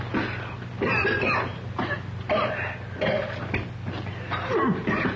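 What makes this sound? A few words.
coughing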